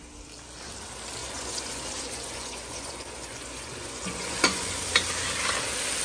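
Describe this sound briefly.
Onions and duck giblets sizzling in a Dutch oven.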